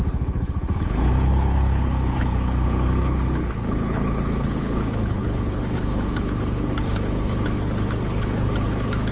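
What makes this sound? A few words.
motorcycle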